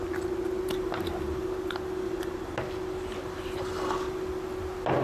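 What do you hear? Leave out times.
Two people eating rice and meat by hand: soft chewing, lip smacks and small scattered clicks, over a steady hum.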